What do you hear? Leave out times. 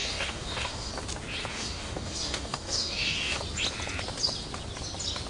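Small birds chirping in short, scattered high calls over a steady low background rumble.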